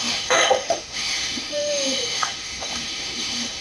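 Kitchen things handled on a granite countertop: one sharp clink about half a second in, then a smaller one and faint handling noises. A bird calls faintly in the background.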